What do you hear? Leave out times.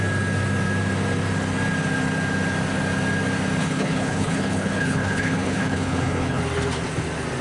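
New Holland T7050's six-cylinder turbo diesel running steadily under ploughing load, heard from inside the cab, with a thin steady whine above the deep engine note.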